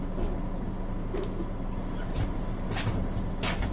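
Computer mouse clicking several times at irregular intervals, selecting sketch lines for a fillet, over a faint steady low hum.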